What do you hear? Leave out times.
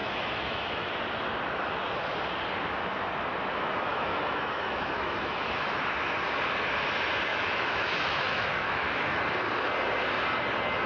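Twin CFM56-7B turbofan engines of a Boeing 737-800 running at takeoff thrust on the takeoff roll.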